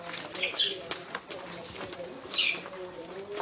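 Birds calling: a low, wavering call runs steadily underneath, with two short high chirps falling in pitch about one and two and a half seconds in. A sharp click near the end, after which the sound changes.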